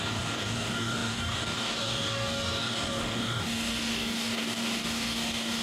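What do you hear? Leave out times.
Enclosed CNC saw-blade grinding machine running as it grinds the carbide teeth of a combination tablesaw blade.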